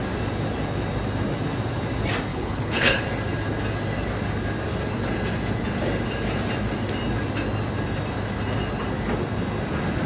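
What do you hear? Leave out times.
Whiskey bottling line running: the conveyor and labelling machine make a steady mechanical noise, with a few sharp clinks of glass bottles.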